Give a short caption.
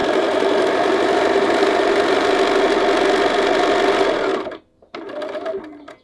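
Bernina sewing machine stitching steadily at an even speed.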